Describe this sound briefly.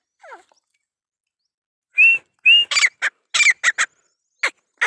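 Quail calling.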